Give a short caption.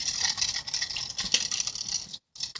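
Clicking and rattling while riding over cracked concrete, with handling noise from the phone held in hand.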